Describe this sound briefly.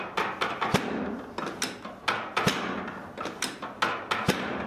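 Chiropractic drop table knocking again and again under a sacral drop adjustment, as the pelvic section is set and dropped under downward thrusts on the sacrum. A run of sharp clicks and knocks.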